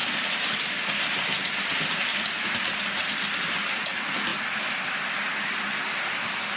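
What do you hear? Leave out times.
Model electric locomotive and its train running along model railway track.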